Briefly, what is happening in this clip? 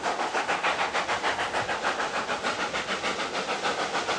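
Ex-South Australian Railways broad-gauge steam locomotives working hard, their exhaust chuffing in rapid, even beats with a hiss of steam throughout.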